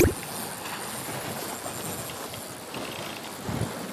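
Steady wind noise, with one sharp, loud thump about a quarter of a second in and a softer knock near the end.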